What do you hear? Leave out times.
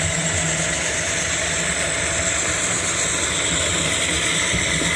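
HO scale model freight train led by CSX diesel locomotives running past, a steady engine-like running sound with the rattle of cars on the track.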